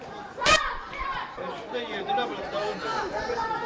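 Voices of young football players and onlookers calling out and chattering across the pitch. A single sharp knock, the loudest sound, comes a little under a second in.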